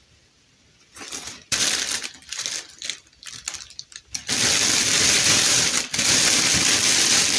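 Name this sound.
plastic bag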